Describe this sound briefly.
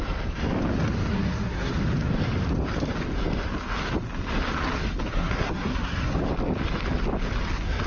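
Wind buffeting an action camera's microphone while a mountain bike rolls fast over a dirt trail, with tyre rumble and frequent short knocks and rattles from the bike.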